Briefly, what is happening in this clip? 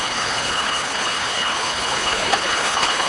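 Steady forest ambience: a constant high-pitched insect drone over an even hiss.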